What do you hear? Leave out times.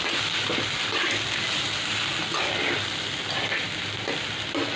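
A metal spoon stirring and scraping cabbage fry coated in spice powder in a metal kadai, over a steady sizzle of the frying vegetables.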